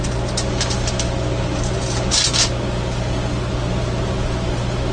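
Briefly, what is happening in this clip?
Steady low room hum.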